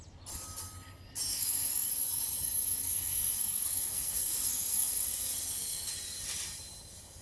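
Vale passenger train's coaches rolling past on departure: a steady low rumble of wheels on rail, with a high, thin squeal coming in about one and a half seconds in. The sound fades near the end as the last coach goes by.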